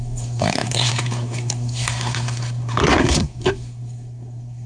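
Paper rustling and sliding as a folded motherboard manual is handled and opened against its cardboard box, in two spells: a lighter one about a second in and a louder one about three seconds in. A steady low hum runs underneath.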